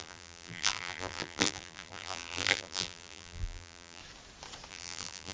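A picture book being handled: quiet rustling of the pages and cover with a few light taps as it is picked up and turned.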